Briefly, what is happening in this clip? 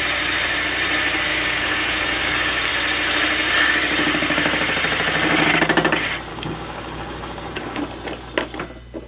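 Milling machine boring head with a high-speed steel boring bar cutting the aluminum intake manifold port.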